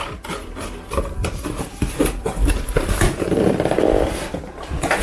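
Cardboard shipping box and tissue paper handled by hand: irregular rustling, scraping and small taps, busiest around the middle.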